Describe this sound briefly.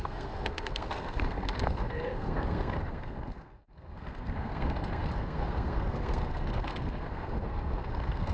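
Wind rushing over an action camera's microphone on a mountain bike riding fast down a dirt trail, mixed with the clatter and rattle of the bike over rough ground.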